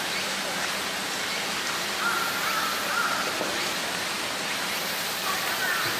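Steady outdoor background hiss, with a faint thin call lasting about a second, about two and a half seconds in.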